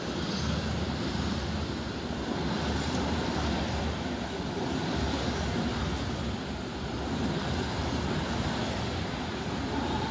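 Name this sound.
train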